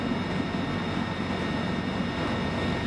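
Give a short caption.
CH-53E Super Stallion heavy-lift helicopters running, a steady rotor and turboshaft-engine noise with a high, steady turbine whine.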